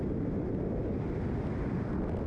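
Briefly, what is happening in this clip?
Wind rushing over a camera microphone in wingsuit flight: a loud, steady buffeting noise, deepest in the low range.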